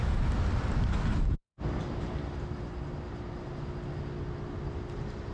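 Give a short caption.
Outdoor ambience on a wet, windy day.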